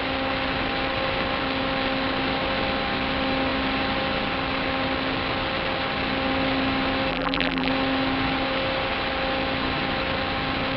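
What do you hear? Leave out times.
Steady electrical hum and hiss on the audio of an FPV video-feed recording: a buzz of evenly spaced tones over a flat noise floor that does not change with the plane's motor load.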